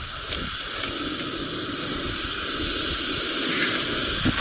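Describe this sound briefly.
Backpacking canister stove burner hissing steadily as it heats a pot of water, with a few light clicks and knocks.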